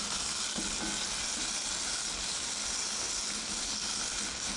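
Sliced onion sizzling steadily in a little oil in a small stainless steel pan while it is stirred with a silicone spatula, the onion just starting to soften.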